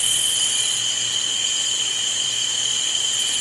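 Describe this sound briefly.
Chorus of night insects, crickets, trilling steadily in a continuous high-pitched drone, with a faint low hum underneath.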